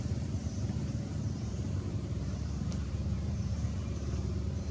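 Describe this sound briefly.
Steady low rumble of engine or traffic noise, with faint high chirps over it.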